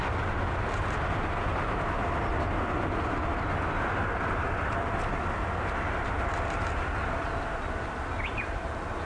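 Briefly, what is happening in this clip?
Jet airliner passing with engines running.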